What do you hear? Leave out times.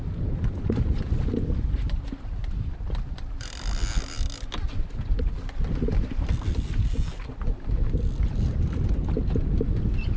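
Wind buffeting the microphone over the low, steady rumble of a boat at sea, with water washing along the hull.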